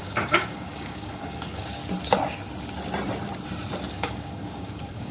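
Chicken chilli gravy sizzling softly in a pot on a gas stove after half a cup of water has gone in, heating up toward the boil. A few short knocks against the pot come in between.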